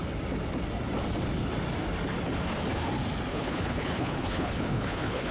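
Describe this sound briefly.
Freight train of open coal wagons rolling past close by: a steady rumble of steel wheels with clickety-clack over the rail joints.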